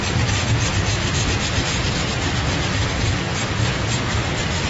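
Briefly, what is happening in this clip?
Wax crayon scribbling on a sheet of paper: faint, quick back-and-forth strokes, many in a row.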